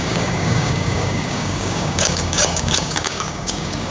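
Hair-cutting scissors snipping through short hair: a quick run of about ten snips, starting about halfway through.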